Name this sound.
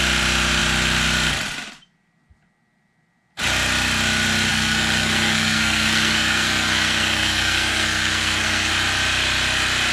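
electric knife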